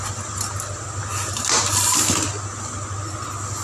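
Lumps of jaggery tipped into a pan of hot water: a brief splash and clatter just under two seconds in, over a low steady hum.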